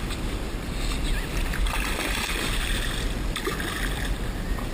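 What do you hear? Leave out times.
Water splashing and lapping around a kayak.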